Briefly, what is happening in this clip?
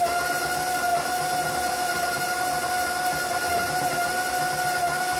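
Electric stand mixer running steadily with a constant whine while it creams butter and sugar.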